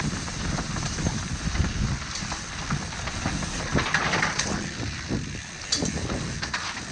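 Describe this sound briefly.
Mountain bike descending a rough dirt trail: rumble and rattle of the bike and tyres over the ground, with wind on the microphone.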